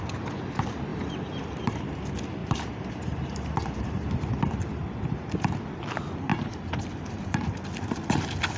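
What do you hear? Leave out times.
Basketball dribbled on asphalt.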